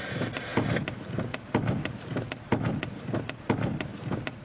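Heavy thunderstorm rain pelting a window and roof: many sharp, irregular drop hits over a steady low noise, with a heavier hit about once a second.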